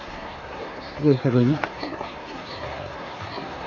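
Swollen river in flood, its muddy water rushing with a steady noise. About a second in, a short voice sound rises above the water and is the loudest thing heard.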